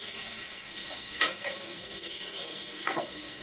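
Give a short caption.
Diced potato, carrot and cauliflower sizzling in ghee and oil in a steel karahi, stirred with a wooden spatula that scrapes through the vegetables.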